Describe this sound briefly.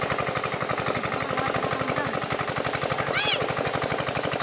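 Small engine chugging steadily with a rapid, even beat, of the kind run beside a pond to pump out the water.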